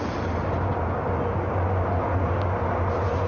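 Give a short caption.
MTR M-Train electric metro train running between stations, heard from inside the passenger car.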